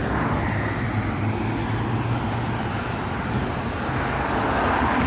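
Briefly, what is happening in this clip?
Road traffic noise: a steady low hum.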